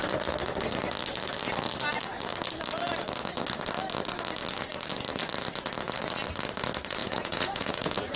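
A string of firecrackers going off in dense, rapid, continuous crackling pops that run on without a break.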